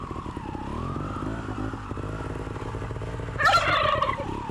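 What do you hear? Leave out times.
Trials motorcycle engine running at low speed, its revs rising and falling constantly as the throttle is worked.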